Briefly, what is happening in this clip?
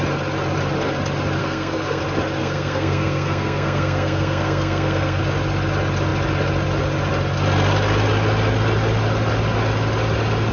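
Mahindra tractor's diesel engine running as the tractor drives along, a steady engine note.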